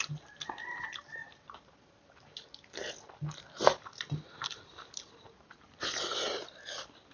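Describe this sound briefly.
Close-up chewing and mouth sounds of people eating rice and curry by hand, with fingers mixing food against stainless steel plates and scattered small clicks.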